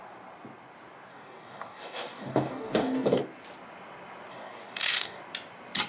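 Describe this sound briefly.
Workbench handling noises of tools and wood.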